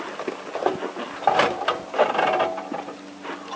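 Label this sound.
cement mixer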